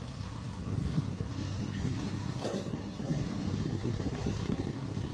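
Swaraj 855 tractor's three-cylinder diesel engine running steadily under load as it pulls a disc harrow through the soil, with an even, fast low throb.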